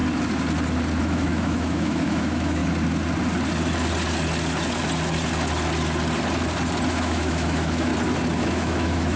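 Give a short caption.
Kubota combine harvester's diesel engine running steadily at working speed.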